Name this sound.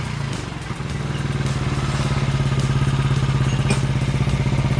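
scooter engine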